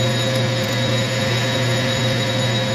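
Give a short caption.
Metal lathe running steadily while a diamond-point tool takes a facing cut on a small crank disc; an even low hum with a fainter steady high whine over a noisy hiss.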